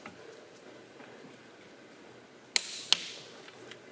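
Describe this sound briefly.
Ratchet of a torque wrench clicking in repeated strokes as connecting-rod cap bolts are tightened toward 130 foot-pounds for a Plastigage bearing-clearance check.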